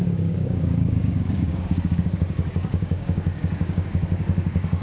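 Super Star 200 motorcycle's 200cc engine idling, settling into a rapid, even pulse about two seconds in.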